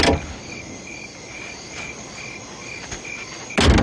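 Crickets chirping in a steady pulse, about two chirps a second. A car door opens with two quick sharp clunks right at the start and shuts with a louder thump near the end.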